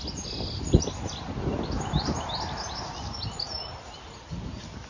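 Birds chirping and singing over a low rumble, with a sharp thump about a second in and a smaller one a little after two seconds.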